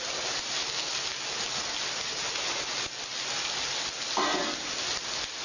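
Diced calabresa sausage sizzling steadily in a dry frying pan over a gas burner. No oil has been added, so it is frying in its own released fat.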